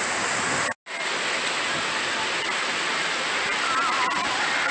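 Heavy rain pouring down steadily, a dense even hiss. The sound cuts out completely for a moment about a second in.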